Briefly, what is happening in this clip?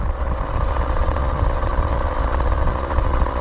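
A motorized bicycle's small engine running under way while being warmed up. Its pitch drops off and climbs back several times as the throttle is eased and opened again.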